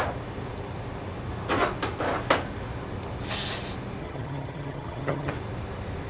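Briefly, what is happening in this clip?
Aerosol can of Plexus plastic cleaner being handled: sharp knocks and clicks as the can is shaken and its cap pulled off.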